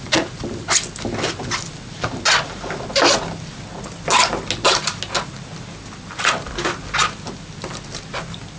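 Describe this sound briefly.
Scattered light clicks and taps of stamping supplies, a clear acrylic stamp block and stamps, being handled and set down on a craft mat.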